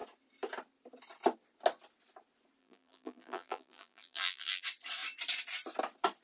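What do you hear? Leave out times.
Scraping and rubbing of floor tiles being set and slid into thinset mortar, with short scuffs and taps between.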